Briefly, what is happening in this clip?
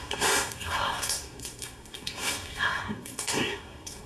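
Boiled crawfish being peeled by hand: shells cracking and snapping in sharp, irregular clicks.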